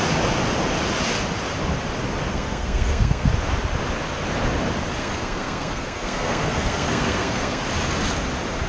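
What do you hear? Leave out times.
Sea surf washing against the rocks of a sea cave.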